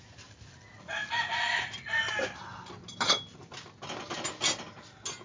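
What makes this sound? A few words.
rooster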